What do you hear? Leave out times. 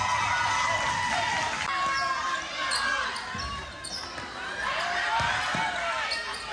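A basketball bouncing a few times on a gym court floor, heard over the chatter and calls of a crowd in a large, echoing gym.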